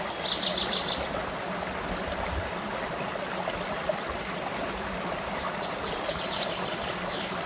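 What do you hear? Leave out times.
Shallow forest stream running steadily over rocks and small cascades.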